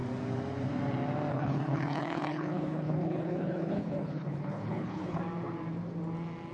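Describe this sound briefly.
Engines of several bilcross (folkrace) race cars running hard on a gravel track, overlapping one another. Their pitch rises and falls as they rev and back off.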